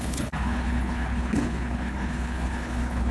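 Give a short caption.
Road traffic: a steady engine hum under passing cars.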